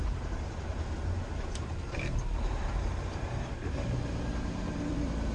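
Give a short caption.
Semi truck's cab interior on the highway: steady low engine and road rumble with an engine drone that comes and goes, and a few faint clicks.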